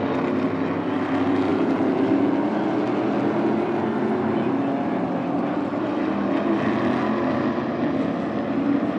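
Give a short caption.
Field of modified race cars running laps around a short oval, their engines blending into one steady, loud drone.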